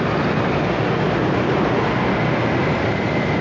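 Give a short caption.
Steady road and wind noise from riding through dense city traffic, mostly motorbikes.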